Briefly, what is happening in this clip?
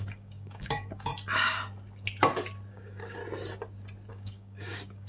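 Eating sounds: a metal spoon clinking against a pot of beef rib soup and a small ceramic dish in scattered light clicks, with chewing in between. A steady low hum runs underneath.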